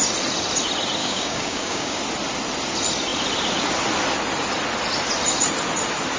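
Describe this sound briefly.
Shallow river water flowing steadily over stones, an even rushing babble.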